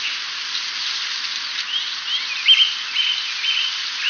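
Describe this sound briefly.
Dawn chorus of several songbirds: many short chirps and quick sliding notes from different birds, scattered throughout over a steady hiss.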